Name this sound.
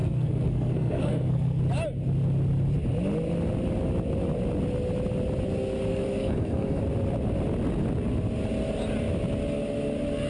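motorboat engine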